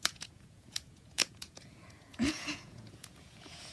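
Foil booster-pack wrapper being torn open and handled: a few sharp crinkling clicks, then a short rustle about two and a half seconds in.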